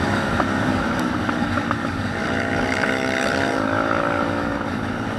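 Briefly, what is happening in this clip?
Pit bike's single-cylinder four-stroke engine under hard acceleration, its pitch climbing through each gear and dropping at every shift, several times over, with wind rushing over the helmet-mounted microphone.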